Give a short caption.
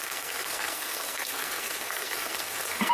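Steady rain fading in, with scattered drops pattering on a surface.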